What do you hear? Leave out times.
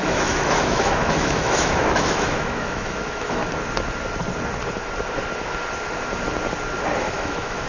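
Running noise of a JR Kyushu 811 series electric train in motion, heard from on board: a steady rumble with a thin steady whine.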